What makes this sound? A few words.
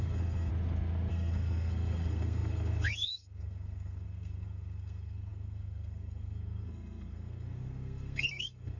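utility vehicle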